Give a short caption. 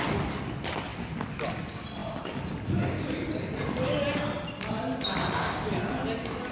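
Badminton rackets striking shuttlecocks.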